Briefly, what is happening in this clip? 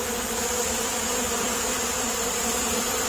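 Steady buzzing hum of a dense crowd of honeybees feeding and flying over fruit, an unbroken drone.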